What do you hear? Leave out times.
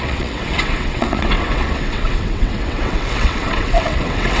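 Water rushing and splashing along the hull of a Star keelboat under sail, with wind rumbling on the microphone. A few small knocks from the boat's fittings.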